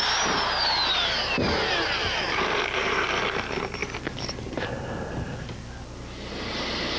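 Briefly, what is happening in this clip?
Power drill boring into wood. The motor's high whine holds steady.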